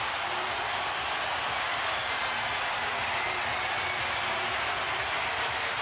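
Large stadium crowd cheering in a steady, loud wash of noise, celebrating a goal just set up by Messi for Agüero.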